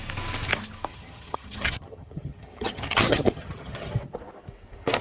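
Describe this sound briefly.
Car tyre rolling over small objects and crushing them: a run of sharp cracks, crunches and crackling as plastic and packaging break under the wheel. It comes in several separate short takes, each cut off abruptly.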